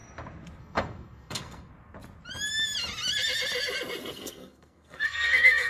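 A horse whinnies twice: one long, wavering call about two seconds in and another starting about four and a half seconds in. Before that, two sharp knocks sound about half a second in.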